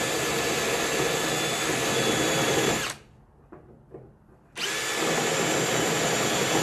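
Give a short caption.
Cordless drill spinning a spot weld cutter, cutting through the spot welds in the truck cab's sheet steel. It runs steadily in three stretches.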